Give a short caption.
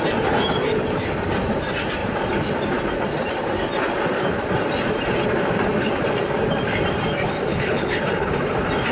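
Kobelco SK500LC tracked excavator travelling, its steel tracks squealing and clanking.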